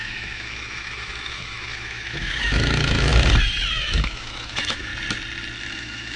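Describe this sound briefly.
Battery-powered Tomy Trackmaster toy engine's motor running in the hand, its gears whirring with rattling clicks, the sign of a broken gear in the drive.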